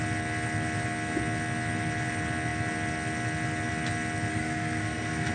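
Steady electrical hum made of several fixed tones over a faint hiss, with a few faint ticks.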